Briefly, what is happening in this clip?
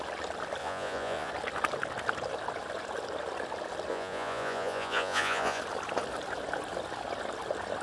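Water flowing steadily in a stream, with a few brief clicks.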